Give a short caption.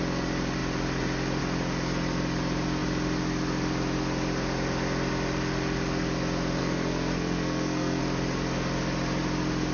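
A loud rushing roar at a coal forge fire.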